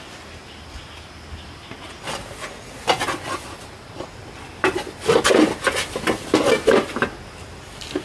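Handling noise: scattered knocks, then a quick run of louder knocks and rubbing from about four and a half seconds in, like objects being knocked and shifted about.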